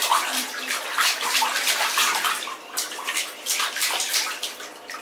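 Bath water splashing as a baby plays with his hands in a bathtub: quick, irregular splashes that thin out near the end.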